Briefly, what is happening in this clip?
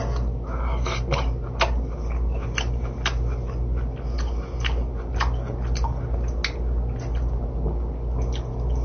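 A person eating pork galbi and rice up close: chewing, with frequent sharp clicks through the whole stretch, over a steady low hum.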